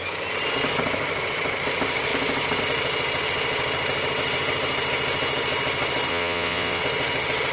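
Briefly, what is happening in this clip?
Singer Simple electric sewing machine running at a steady fast speed, stitching through thick folded fabric.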